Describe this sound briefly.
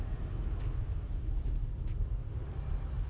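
Steady low rumble of wind and road noise on a camera riding along with a bicycle.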